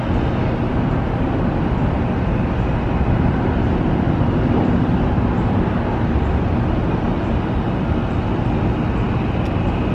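Steady, even rumble of distant vehicle traffic, with no single event standing out.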